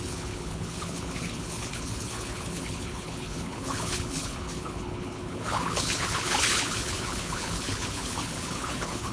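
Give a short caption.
Water sloshing and splashing in a plastic tub as a Siberian husky moves about in it.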